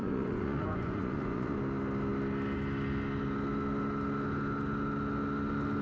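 Honda CG 125 Fan's single-cylinder four-stroke engine held at high revs in a flat-out top-speed run, a steady drone as the bike passes 100 km/h, with wind rushing over the microphone. The engine is running on a freshly readjusted carburettor air-fuel mixture, set to cure a lack of power.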